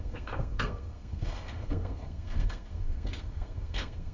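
Scattered light knocks and clicks, about eight over a few seconds, from hands pushing and working a washing machine's stubborn top panel loose, over a low steady hum.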